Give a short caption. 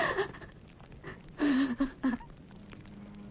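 A woman's distressed crying.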